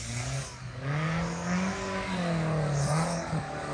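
Off-road 4x4's engine revving, its pitch rising and falling several times and growing louder from about a second in as the vehicle approaches.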